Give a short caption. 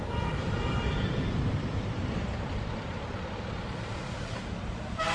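Roadside traffic sound: a car passing on the road with a steady rumble and tyre noise.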